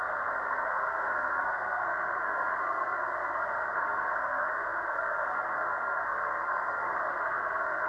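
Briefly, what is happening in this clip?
Steady receiver hiss from the Kenwood TS-930S HF transceiver, held to a narrow band of mid pitches as through the radio's audio filter, with a few faint steady tones in it.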